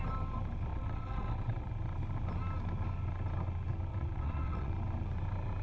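Motorcycle engine running at cruising speed, with wind and road noise, as a steady low rumble.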